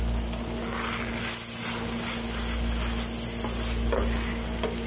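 Instant noodles sizzling in a hot frying pan while a wooden spatula stirs and turns them, with two louder swells of hiss, about one and a half seconds in and again around three seconds, and a few light taps near the end.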